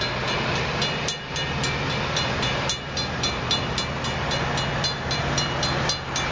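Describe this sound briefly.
Metra bilevel commuter train cars rolling past at speed, the wheels clicking rapidly and regularly over rail joints over a steady rumble.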